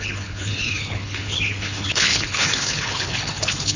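Water poured from a mug over a shampooed dog to rinse it: a short splash about halfway through, then trickling and dripping. Faint bird chirps early on.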